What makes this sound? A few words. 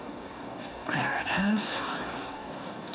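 whisper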